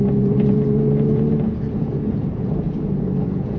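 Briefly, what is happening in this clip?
2017 VW Alltrack's turbocharged four-cylinder engine running through an AWE Touring cat-back exhaust on the road.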